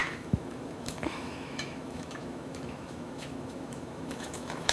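Kitchen tongs gripping and lifting dressed romaine lettuce in a plastic bowl: a few scattered light clicks and taps, the loudest near the end, over faint steady room hum.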